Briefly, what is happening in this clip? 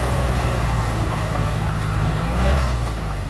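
Heavy diesel engine of a dump truck or bulldozer running with a deep, steady note.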